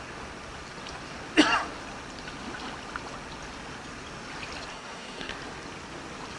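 Steady rush of a small river flowing. About one and a half seconds in, a person gives one short, loud cough, the loudest sound here, and a few faint clicks follow later.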